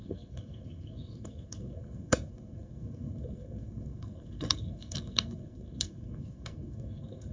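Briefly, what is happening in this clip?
Firewood and kindling giving scattered sharp snaps and clicks while a fire is being made.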